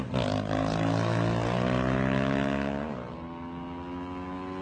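Honda CRF250L's single-cylinder four-stroke engine revving as the dirt bike accelerates past. Its pitch climbs steadily, then drops sharply about three seconds in and the engine sounds quieter as the bike pulls away.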